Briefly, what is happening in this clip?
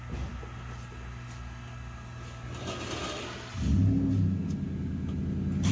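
Wire-feed (MIG) welder arc crackling and sizzling steadily as it welds a straight pipe into a car's exhaust.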